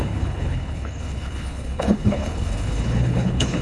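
Soft-top Jeep's engine running at low revs as it crawls down a rutted dirt trail. The engine note rises a little about three seconds in. Two sharp knocks sound about two seconds in and just before the end, from the vehicle working over the ruts.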